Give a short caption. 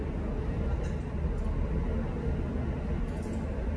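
Steady low rumble of restaurant room noise.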